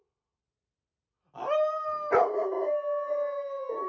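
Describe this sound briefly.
Rottweiler howling: two long, steady howls.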